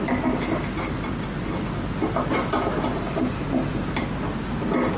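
Light, irregular metallic clicks and taps as a steel spoke is fitted loosely to a model traction engine's wheel rim with small bolts, with one sharper knock about five seconds in.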